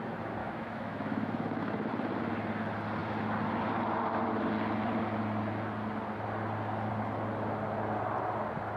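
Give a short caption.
Super Puma helicopter running close by in a low hover.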